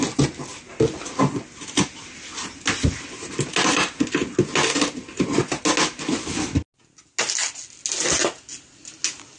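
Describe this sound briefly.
A puppy chewing and tearing at a cardboard box and paper, making short bursts of crackling and rustling.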